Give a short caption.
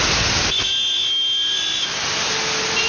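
Heavy city traffic: buses, trucks and cars running in a dense jam.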